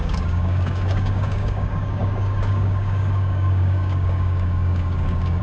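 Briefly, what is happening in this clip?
Caterpillar D10T dozer's diesel engine running under load, heard from inside the cab, with scattered clanks from the tracks and blade.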